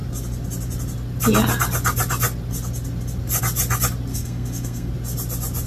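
Pen scratching on paper in quick, irregular strokes, over a low steady electrical hum.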